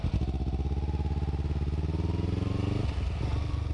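Kawasaki Ninja 250 motorcycle engine accelerating under way, its pitch climbing steadily for about three seconds, then dropping abruptly and settling lower. Wind noise is mixed in.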